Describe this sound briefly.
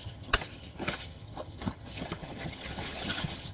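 Paper record sleeve being handled against the cardboard album jacket: a few light taps and scrapes.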